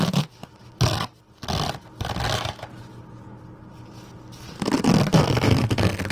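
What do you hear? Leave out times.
Bandage cloth being wrapped and dragged right over the microphone, in a series of close rustling, scraping strokes.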